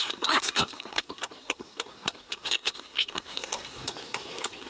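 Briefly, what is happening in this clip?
Chewing and lip-smacking of a person eating grilled squid.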